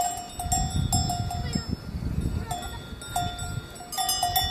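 Cowbells on the neck straps of cows at a fence, clanking at an uneven rhythm as the animals move, each strike ringing on the same note.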